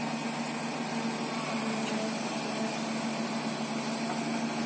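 Hydraulic excavator's diesel engine running with a steady, even hum while the machine moves a detached excavator arm and bucket.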